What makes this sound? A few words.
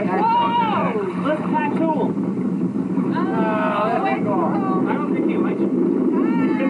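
voices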